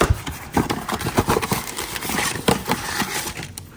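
Foil trading-card booster packs and small plastic-bagged dice handled by hand: crinkling and rustling with irregular small clicks and taps, one sharper click near the start.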